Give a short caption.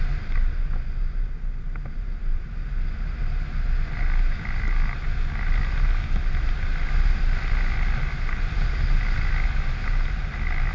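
Wind rushing over the microphone of a camera carried on a small aircraft in flight, over a steady motor-and-propeller drone.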